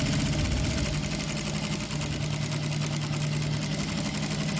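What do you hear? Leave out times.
Industrial flatbed sewing machine running at a steady speed, stitching a seam through a cotton neck piece.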